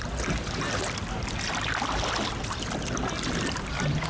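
Kayak paddle dipping and splashing beside an inflatable kayak: small splashes and drips, the sharpest about one and a half seconds in, over a steady low rumble.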